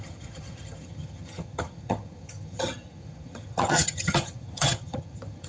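Kitchen clatter of dishes and a stainless steel mixing bowl being handled: scattered light clicks, then a burst of sharp metallic clanks about four seconds in as the bowl is set down, and one last knock just before five seconds.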